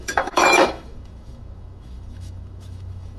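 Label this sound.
sheet metal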